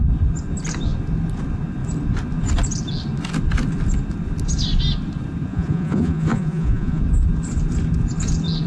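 Small songbirds chirping with short, high calls every second or two, including a brief trill about halfway through, over a low, steady background rumble. Two sharp clicks come a little past the middle.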